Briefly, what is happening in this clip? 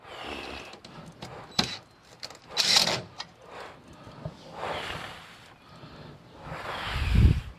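Handling noise while a battery switch is fitted into a boat's side panel: scattered clicks and taps with several short, louder scuffing bursts.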